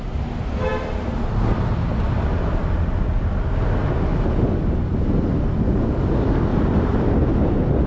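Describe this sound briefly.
Car horn toots.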